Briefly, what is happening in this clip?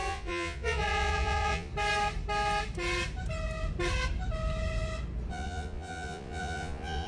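Multi-trumpet 'basuri' telolet horn, a set of twelve trumpets, playing a tune of quick stepped notes, the notes later held longer and overlapping into chords, heard from inside the moving car over steady road and engine rumble.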